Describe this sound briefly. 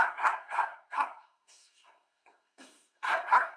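Small dogs barking.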